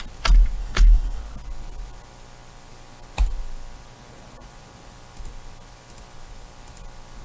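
A few separate clicks of a computer mouse and keyboard. Two sharp ones come close together about half a second and a second in, another comes around three and a half seconds, and a faint one near the end.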